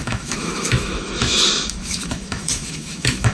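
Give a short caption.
Knitting needles clicking and tapping irregularly as stitches are worked by hand, alternating knit and purl along the row.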